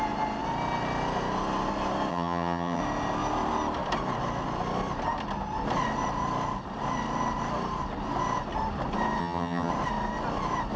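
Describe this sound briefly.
Off-road rally car's engine running hard at speed, heard from inside the cabin, its pitch rising and falling as the driver accelerates and lifts. Short knocks and rattles come from the car driving over the rough dirt track.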